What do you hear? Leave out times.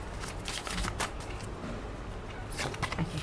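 Tarot cards being shuffled by hand.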